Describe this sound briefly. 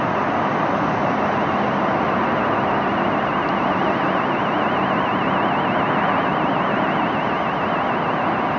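Steady roar of road traffic beside the railway.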